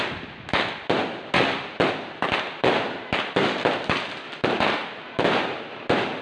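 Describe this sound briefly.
Aerial fireworks shot up one after another and bursting overhead.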